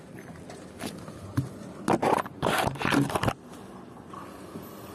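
Close handling noise: a cluster of loud rustling scrapes lasting about a second and a half, around the middle, while a spark plug socket on an extension is worked out of the engine by hand.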